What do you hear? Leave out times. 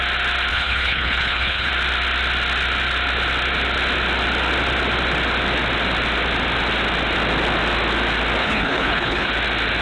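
Multiplex Funcopter RC helicopter in flight, heard through its onboard camera's microphone: a steady, loud whir and rush from the electric motor and rotor, with a low hum underneath.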